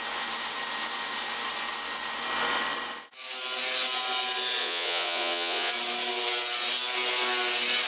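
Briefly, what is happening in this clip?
Belt of a combination disc/belt sander abrading the bevelled lap of an edge-grain cedar plank.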